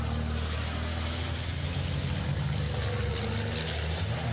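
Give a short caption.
Racing trucks' diesel engines running hard as two trucks go by side by side.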